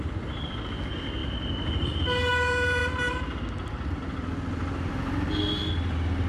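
Motorcycle ride in city traffic: a steady engine and road drone, with a vehicle horn honking twice, briefly at the start and for about a second near the middle.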